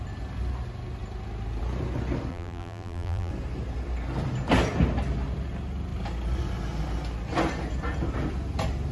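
Propane-powered Toyota forklift engine running steadily as it drives a pallet into a box truck. A loud metal clank comes about four and a half seconds in, with lighter knocks a few seconds later, as the forklift rolls over the steel dock plate.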